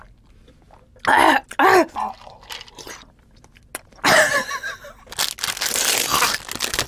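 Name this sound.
plastic wrapper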